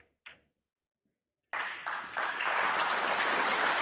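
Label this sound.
snooker balls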